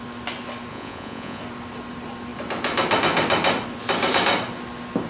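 Rapid ratchet-like mechanical clicking, about ten clicks a second, in two short bursts: one lasting about a second, then a half-second one after a brief pause. A single light knock comes near the start and another near the end.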